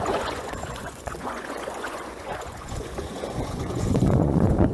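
Wind buffeting the microphone, with small waves lapping in shallow water; the buffeting grows louder in the last second or two.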